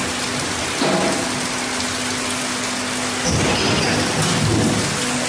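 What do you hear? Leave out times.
Slaughterhouse background noise: a steady hiss over a low hum.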